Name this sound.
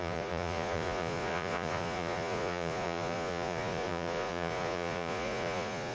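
blowtorch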